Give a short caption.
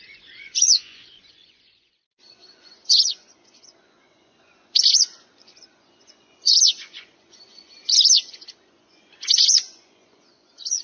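Wagtail calls.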